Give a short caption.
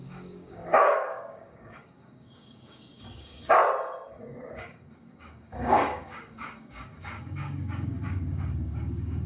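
Rottweiler barking up at a pigeon perched out of reach.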